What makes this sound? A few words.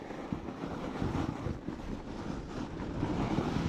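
wind noise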